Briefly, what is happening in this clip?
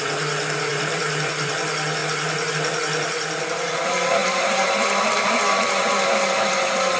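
Brushless electric motor driving a Xiaomi M365 scooter's rear wheel through a toothed HTD belt, spinning the wheel with no load.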